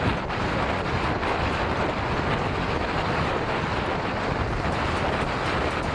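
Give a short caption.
Loud, steady wind buffeting on the microphone of a camera riding along on a moving bicycle.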